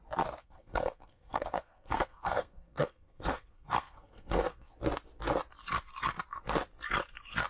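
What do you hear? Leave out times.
Close-miked crunching of ice chunks being bitten and chewed: dense, irregular crackling crunches, one after another, with mouth noises between them.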